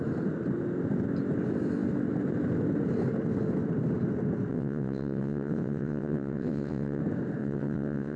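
Yamaha XMAX 300 scooter riding at steady speed: wind rushing over the microphone, with the single-cylinder engine's drone underneath.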